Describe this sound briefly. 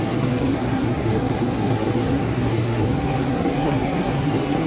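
Meitetsu 100 series resistance-control electric train running at steady speed through a subway tunnel, heard from inside the car: an even rumble of wheels and running gear with a steady hum and whine from the motors and gears.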